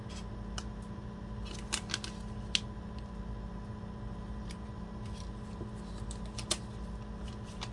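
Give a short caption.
Irregular sharp clicks and crinkles from gloved hands handling a foil sample pouch and a plastic syringe, scattered throughout and sometimes in quick clusters, over a steady low hum.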